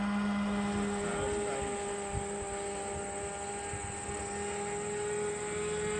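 Radio-controlled model airplane flying overhead, its motor and propeller giving a steady droning hum; the note shifts about a second in.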